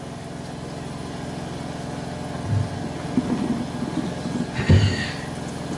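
A steady low machine hum holding one pitch with overtones, with a couple of faint knocks about two and a half and four and a half seconds in.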